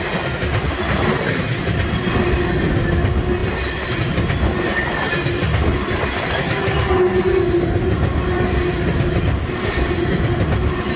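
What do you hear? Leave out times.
Tank cars of an oil train rolling past close by: the steel wheels and trucks make a steady, loud rumble on the rails, with a steady tone running through it.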